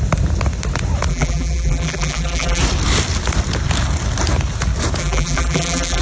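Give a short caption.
Campfire of split wood crackling, with sharp snaps and pops scattered irregularly over a steady low rumble.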